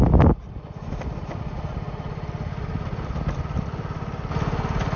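Wind buffeting the microphone cuts off abruptly about half a second in, leaving a motorcycle engine running slowly with a steady low pulsing beat.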